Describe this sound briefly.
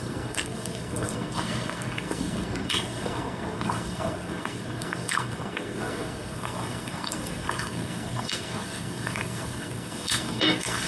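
Metal knife and fork clinking and scraping against a dinner plate in scattered sharp clinks, with chewing in between.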